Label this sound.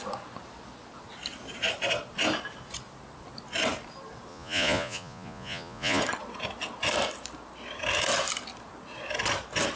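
carving gouge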